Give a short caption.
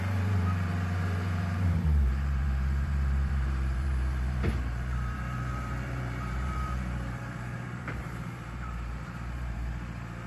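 A loader's engine working steadily, its note shifting a couple of times, with the machine's backup alarm beeping in short spells as it reverses.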